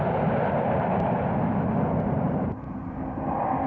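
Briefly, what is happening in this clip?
Formation of jet aircraft flying past, a loud steady rush of jet engine noise.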